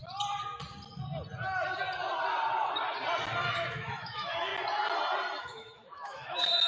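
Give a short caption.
Volleyball rally in a gymnasium: sharp ball contacts amid players' and spectators' shouts and cheers, echoing in the large hall.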